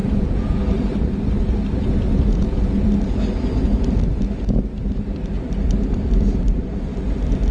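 Wind rushing over the microphone of a camera on a road bike riding in a pack at speed, with a steady low rumble from the tyres on the road. A few light ticks come in the second half.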